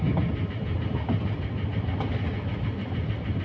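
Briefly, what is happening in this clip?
Diesel locomotive running along the track, heard from the cab: a steady rumble with irregular clatter of wheels over the rails.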